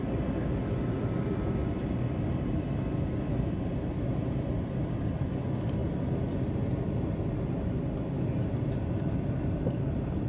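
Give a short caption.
Airliner cabin noise during descent: a steady drone of engines and rushing air.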